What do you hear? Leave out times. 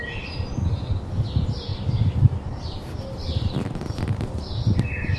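Small birds chirping.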